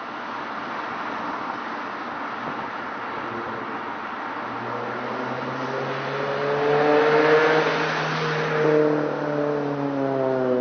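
Honda Civic Type R (FD2) K20A inline-four engine and exhaust running under acceleration over a rushing noise. The engine note rises, breaks about three-quarters of the way through, and falls toward the end.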